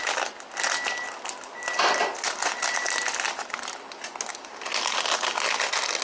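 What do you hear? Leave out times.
Clear plastic bag crinkling as it is handled and opened.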